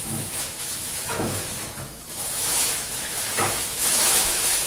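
A gloved hand mixing and squeezing a damp, crumbly bran and coconut dough in a plastic bowl: faint rustling and scraping against the bowl, with a few soft swells.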